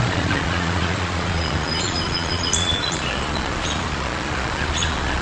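Backyard ambience: wild birds chirping here and there over a steady low outdoor hum, with a short thin whistled call about one and a half to two and a half seconds in.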